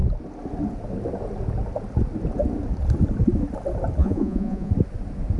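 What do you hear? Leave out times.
Underwater sound picked up through a camera housing: a low rumble of water moving past, with bubbling and scattered crackles.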